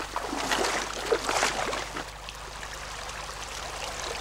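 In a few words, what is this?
river water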